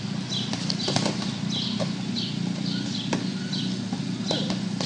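Backyard trampoline bouncing: the springs squeak over and over while a few sharp knocks come from the mat and frame, the loudest about a second in.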